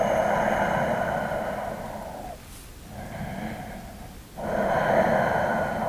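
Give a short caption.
A man's slow, deep breathing, heard close. Long, louder breaths alternate with shorter, softer ones, about three full breaths in all.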